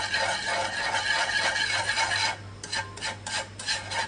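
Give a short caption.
A utensil scraping and stirring sugar granules around a nonstick frying pan in fast rasping strokes, the sugar being melted in a little oil to make caramel sauce.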